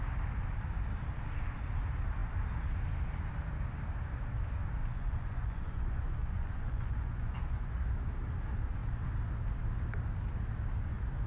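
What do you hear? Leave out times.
A steady outdoor insect chorus, a high trill that pulses evenly, over a constant low rumble of background noise.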